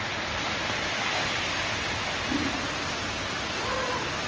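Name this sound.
background noise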